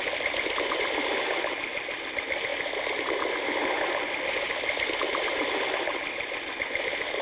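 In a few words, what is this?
water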